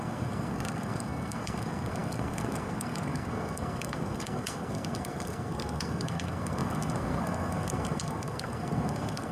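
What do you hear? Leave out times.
Wood fire burning in an open fireplace: a steady low rustle of flames with sharp crackles and pops at irregular intervals, a few standing out louder than the rest.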